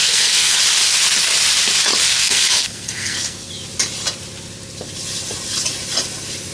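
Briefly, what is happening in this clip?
Spiced curry masala frying in an open steel kadai while it is stirred with a spatula.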